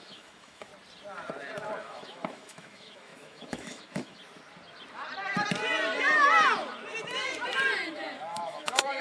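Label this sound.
futsal match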